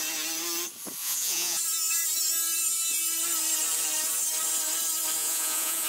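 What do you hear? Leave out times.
Angle grinder with a thin cut-off disc cutting through sheet steel. It is a loud, steady motor whine over a hiss of grinding.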